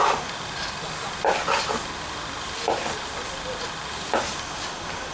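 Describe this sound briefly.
Kitchen knife cutting sponge cake into cubes on a wooden cutting board.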